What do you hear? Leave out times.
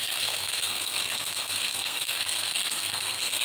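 Hot oil sizzling and crackling steadily in a steel pot as a tempering of whole spices such as panch phoron, bay leaf, dried red chilli and chopped green stalks fries, with many small pops from the seeds.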